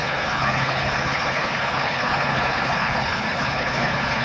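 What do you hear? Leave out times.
A 2009 Mack Granite truck's Mack MP8 12.8-litre inline-six diesel idling steadily.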